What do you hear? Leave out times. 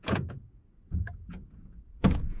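Truck's driver door being opened with a loud clunk.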